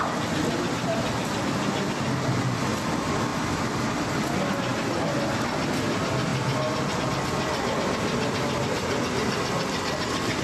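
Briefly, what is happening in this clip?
Model trains running on a layout's track: a steady rolling rumble and whir that carries on unbroken.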